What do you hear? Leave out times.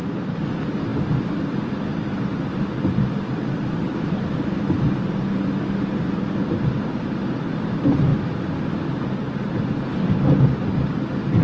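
Steady low rumble of a moving car's tyres and engine, heard from inside the cabin.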